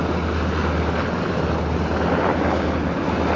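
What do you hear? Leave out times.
HH-60W Jolly Green II helicopter flying overhead: a steady drone of main rotor and turbine engines with a low hum.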